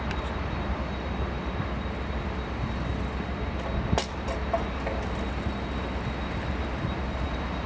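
Steady, distant jet-engine rumble of airport ambience, heavy in the low end, with one sharp click about four seconds in.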